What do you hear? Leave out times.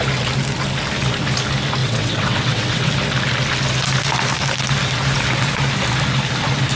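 Battered shrimp deep-frying in hot oil in a wok: a steady sizzle and bubbling over a steady low hum.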